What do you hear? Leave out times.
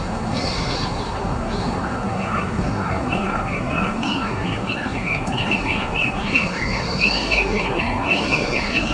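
Several birds calling over a steady background hum.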